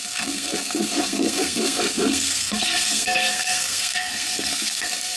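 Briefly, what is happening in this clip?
A steel ladle stirring and scraping in an aluminium pot, its clinks ringing off the metal, over the steady sizzle of onions and green chillies frying in oil.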